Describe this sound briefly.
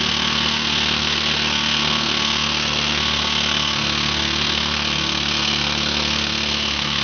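Riding lawn tractor's engine running at a steady, unchanging speed while its rear tyre spins in place against a brick, with a steady hiss over the engine note.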